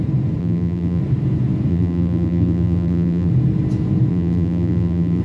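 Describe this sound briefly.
Boeing 747-400's General Electric CF6-80C2 turbofan engines heard from inside the cabin during the climb after takeoff: a steady deep rumble with a faint, even high whine.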